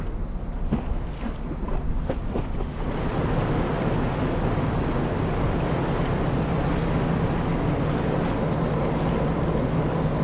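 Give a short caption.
Steady rush of water and wind on the microphone.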